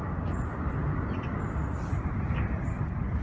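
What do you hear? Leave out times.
Steady low outdoor background rumble, with a few faint short high chirps scattered through it.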